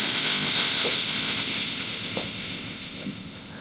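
Pressurised air hissing out through the release valve of a cooling-system pressure tester on the expansion tank, letting off the remaining pressure of about 11.5 psi. The hiss starts loud and fades away over about four seconds as the pressure drops.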